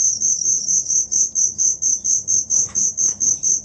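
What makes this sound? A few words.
cricket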